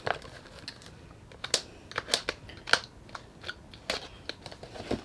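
Scissors snipping the plastic ties that hold a doll in its box, with the packaging being handled: a string of irregular sharp clicks and snaps.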